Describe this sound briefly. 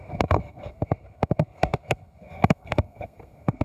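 Footsteps of a person walking quickly over soft mangrove mud, roots and twigs.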